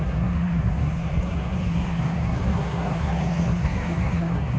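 Small waves washing onto a pebbly sand beach, with faint distant voices of people on the shore over a steady low hum.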